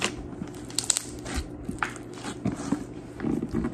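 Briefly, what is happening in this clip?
Pink slime being pressed and pulled by hand on a tabletop, giving short sharp pops and clicks as air pockets burst.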